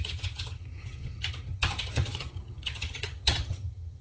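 Typing on a computer keyboard: short runs of keystroke clicks with brief pauses between them, as a short terminal command is typed out.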